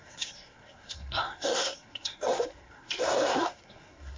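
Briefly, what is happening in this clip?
Close-miked eating sounds.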